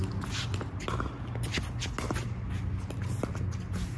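Pickleball rally: paddles striking the plastic ball, three sharp pops about a second apart, the middle one loudest, with footsteps scuffing on the hard court.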